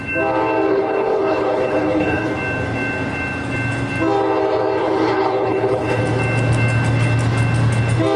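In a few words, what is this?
train horn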